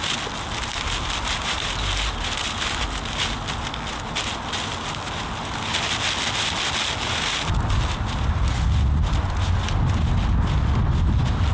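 Dry water reed thatch rustling and crackling as it is spread and pressed by hand onto a roof frame, a dense run of small crackles. A low rumble joins in the last few seconds.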